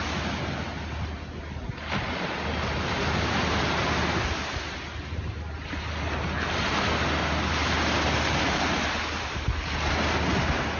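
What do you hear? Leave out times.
Small waves breaking and washing up a sandy beach.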